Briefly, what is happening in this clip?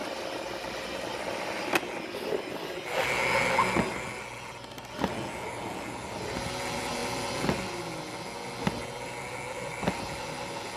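Roomba robot vacuum running: a steady motor and brush whir with a faint whine.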